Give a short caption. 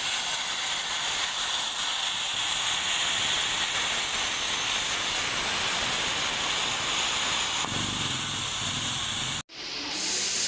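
Plasma cutting torch on a profile cutting machine, a loud steady hiss of air and arc.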